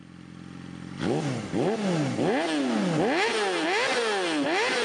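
Motorcycle engine idling, then revved in a quick series of throttle blips, each a fast rise in pitch and a slower fall, about seven in a row.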